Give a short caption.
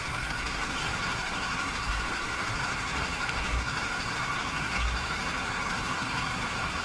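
Go-kart engines idling steadily on the grid.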